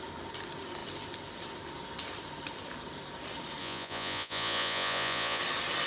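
Damp, freshly rinsed quinoa being scraped by hand from a mesh strainer into hot ghee in a steel pot: a soft rustle of grains with a faint sizzle that grows louder from about halfway in as the wet grains reach the hot fat.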